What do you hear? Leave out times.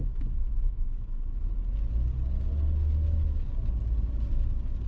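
Car road noise heard from inside the cabin while driving on a wet road: a steady low rumble of tyres and engine, with scattered light ticks.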